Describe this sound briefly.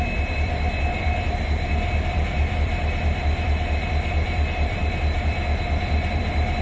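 Humsafar Express LHB coaches rolling past a platform: a steady rumble of wheels on rail, with high whining tones held over it.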